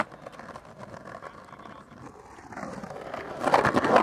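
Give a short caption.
Skateboard wheels rolling over rough pavement and concrete, rising and fading as riders pass.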